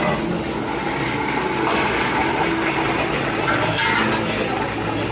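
Working restaurant kitchen: dishes and metal utensils clinking over a steady background hiss, with a sharp clink about one and a half seconds in and a few more about three and a half seconds in.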